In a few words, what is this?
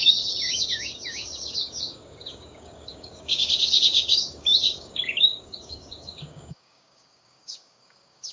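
weaver bird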